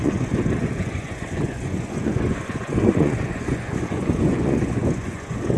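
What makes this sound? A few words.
wind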